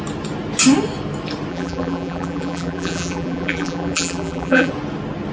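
Metal fork clicking and scraping in a small plastic bowl while noodles are eaten. There are a few short sharp clicks, the loudest about a second in and again near the end.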